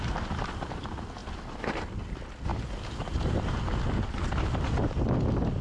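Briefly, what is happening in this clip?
Mountain bike riding down a rough trail: tyres rolling over dirt and stone with many small knocks and rattles from the bike, under heavy wind buffeting on the microphone.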